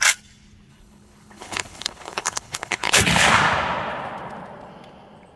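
A single AK-pattern rifle shot about three seconds in, its report echoing and fading away over the next two seconds. Before it come a short sharp clack just after the start and a few light clicks.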